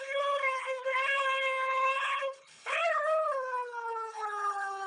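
A dog howling: one long, steady howl, then after a short break a second howl that rises at its start and slowly sinks in pitch.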